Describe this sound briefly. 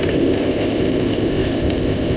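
Bicycle riding along a wet road: a steady low rush of tyres on wet pavement and air moving past.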